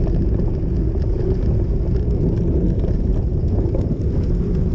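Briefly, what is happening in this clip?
Wind buffeting the microphone over the steady rumble of a cyclocross bike riding over rough off-road ground. A few sharp knocks and rattles from the bike come through over the rumble.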